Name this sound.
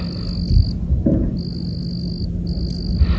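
insects and frog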